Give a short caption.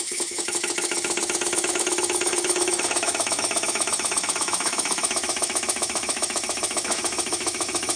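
Vintage Doll toy steam engine running on compressed air.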